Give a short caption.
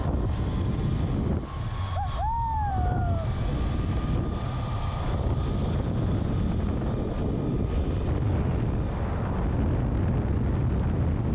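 Steady, loud rush of wind buffeting the microphone during a fast zipline descent, with the ZipRider trolley running along its steel cable.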